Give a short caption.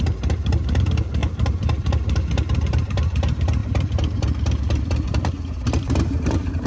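V-twin motorcycle engine running loudly with a fast, even beat, blipped up and down.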